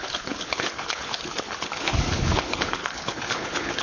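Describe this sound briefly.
A 400 ml can of two-component (2K) door-frame expansion foam being shaken hard, its mixing ball rattling in a fast, steady clatter.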